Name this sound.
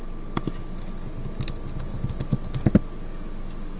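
computer clicks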